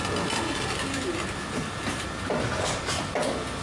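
Tail lift of a box truck beginning to swing open, with two sharp creaking clunks near the end.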